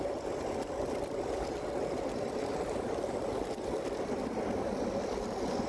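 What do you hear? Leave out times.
Wind buffeting the microphone on a moving bicycle, a steady rushing noise.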